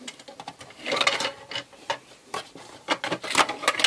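Hard plastic toy skatepark container being opened and its ramp pieces handled: a sharp click at the start, then a run of plastic clicks, rattles and rubbing, busiest about a second in and again about three to four seconds in.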